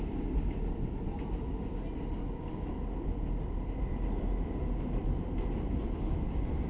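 Steady low rumble of an R46 subway car running through the tunnel, heard from inside the car, with faint clicks of the wheels over rail joints and a faint high whine partway through.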